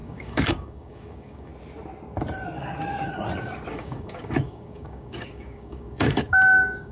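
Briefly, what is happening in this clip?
Irregular clicks and knocks of hand tools working on the plastic and metal parts of a car's automatic gear shifter assembly, opened up because the shifter is broken and jammed.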